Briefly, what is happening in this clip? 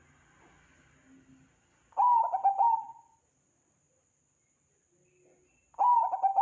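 Zebra dove (perkutut) cooing.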